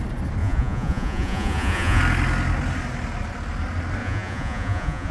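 Diesel engine of a Stagecoach Optare Solo single-deck bus running as it pulls past close by, a steady low drone that is loudest about two seconds in.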